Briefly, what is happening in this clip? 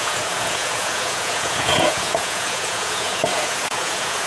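A few sharp knocks of a large curved knife striking a wooden cutting board as lemons are sliced.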